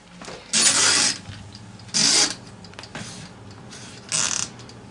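Oven control knobs being turned to set the temperature: four short scraping bursts about a second apart.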